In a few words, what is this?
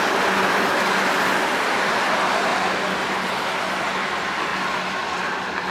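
road traffic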